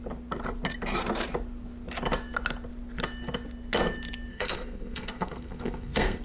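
Plastic hubcap on a generator wheel being gripped, pried and popped off by hand: a string of clicks and knocks, with a sharp snap about five and a half seconds in and a brief metallic ring around the middle.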